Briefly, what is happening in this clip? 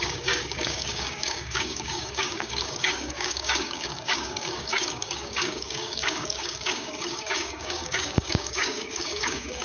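Water buffalo being hand-milked into a steel bucket: rhythmic squirts of milk hissing into the pail.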